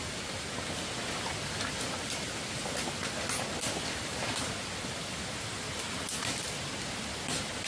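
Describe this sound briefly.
A blade chopping on wood: sharp single strikes at an uneven pace, some in quick pairs.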